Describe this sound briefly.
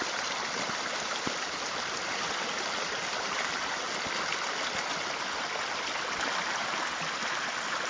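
Small forest stream running over rocks.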